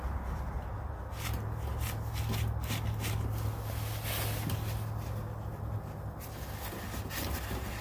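Paper towel rustling and rubbing in short irregular strokes as cutting lubricant is wiped off bolts, over a steady low hum.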